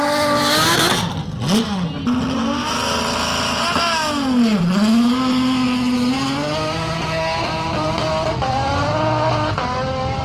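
Open-wheel single-seater race car engine revving up and down at the start line, then a sharp drop in revs as it launches about four and a half seconds in, followed by hard acceleration climbing through the gears.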